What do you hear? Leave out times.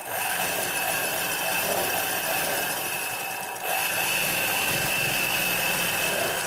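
Straight-stitch sewing machine running as it stitches a seam through blouse fabric.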